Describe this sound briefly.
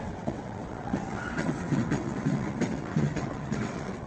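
A freight train of tank cars and covered hoppers rolling past close by: a steady rumble with wheels clicking and clattering over rail joints.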